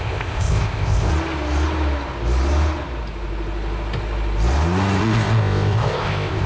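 Lifted 4x4 pickup's engine revving in short surges as it climbs a steep, muddy trail. About four and a half seconds in it comes a longer, louder rev under heavy load.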